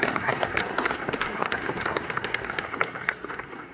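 Crowd applause in a medium-sized outdoor amphitheater: many hands clapping densely, thinning and fading over the last second or so.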